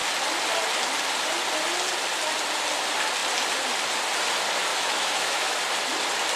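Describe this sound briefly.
Heavy rain coming down steadily on a porch roof and the yard around it, an even hiss that holds at the same level throughout.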